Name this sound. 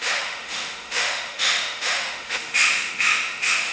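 patting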